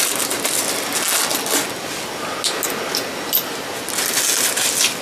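A small clear plastic hardware bag crinkling faintly as it is handled by hand, with a few light sharp clicks about two and a half and three and a half seconds in.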